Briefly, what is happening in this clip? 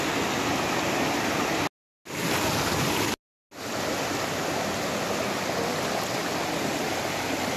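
Shallow stream rushing and splashing over rocks in a steady rush of water.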